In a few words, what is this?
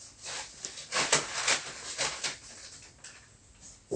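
rustling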